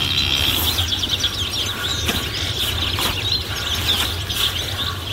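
Small birds chirping busily over a low steady hum, with soft squelches of sticky bread dough being kneaded by hand in an enamel bowl.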